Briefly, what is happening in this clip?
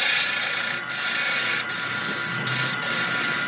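Electric wood lathe running while a hand-held gouge cuts the spinning wooden vase blank: a steady motor hum under the noisy hiss of shavings peeling off the wood.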